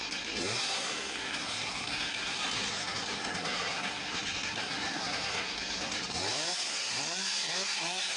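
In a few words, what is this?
chainsaw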